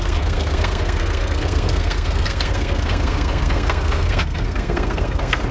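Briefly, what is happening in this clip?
Universal U445 tractor's diesel engine idling steadily.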